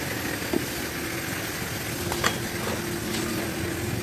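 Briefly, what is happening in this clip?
A steady machine hum with a few short sharp clicks.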